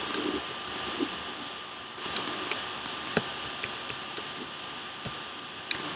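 Computer keyboard keys and mouse buttons clicking at irregular intervals, single clicks and short quick runs, over a faint steady background hiss.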